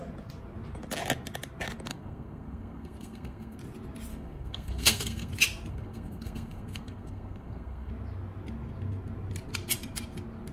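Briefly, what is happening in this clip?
Irregular sharp clicks and snips of hand tools at work, about a dozen spread unevenly.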